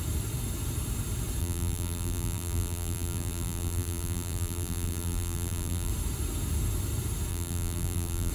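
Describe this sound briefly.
Steady low rumble with a thin, constant high-pitched whine above it, unchanging throughout: background noise of the recording with no distinct event.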